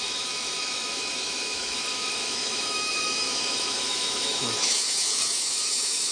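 Spritech ToAuto 4500 psi portable PCP air compressor unit running with a steady whir. About four and a half seconds in, a loud high hiss of compressed air starts as the fill hose is bled off; it breaks briefly near the end and starts again.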